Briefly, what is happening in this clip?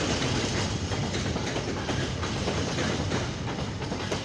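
A freight train of PKP Cargo open-top wagons rolling past with a steady rumble and repeated clicking of wheels over rail joints.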